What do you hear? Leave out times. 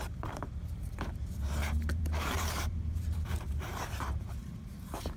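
A Detroit DD15 crankcase breather housing handled with gloved hands and turned over on cardboard: repeated short scraping and rustling strokes.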